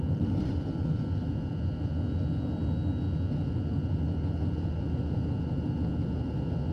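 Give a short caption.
Steady rumble of a passenger train in motion, heard from inside the carriage, with a thin steady whine above it.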